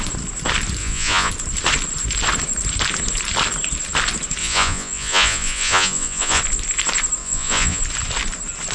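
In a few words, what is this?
footsteps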